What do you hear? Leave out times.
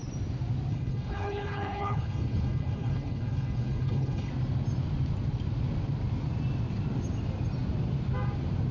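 Street traffic with motorcycle and tricycle engines running steadily.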